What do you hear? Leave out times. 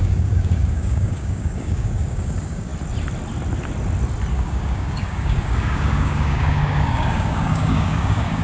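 Outdoor park ambience heard on a walk: a steady low rumble under a faint, steady high tone.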